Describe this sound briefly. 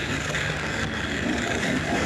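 Battery-powered toy train running steadily along a plastic track, its small electric motor and gears whirring without a break.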